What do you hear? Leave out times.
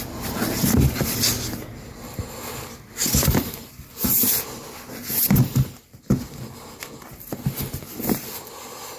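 Books being handled in a cardboard box: picked up, slid against each other and set back, giving irregular knocks, scrapes and paper rustles.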